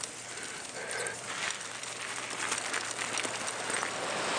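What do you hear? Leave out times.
Gravel crunching in irregular short crunches as someone moves along a coastal path, over a steady hiss of wind and ocean surf.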